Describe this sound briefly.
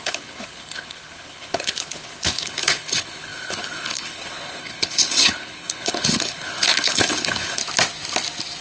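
Packing tape being torn and peeled off a cardboard shipping box, with scattered rustles and knocks as the box is handled.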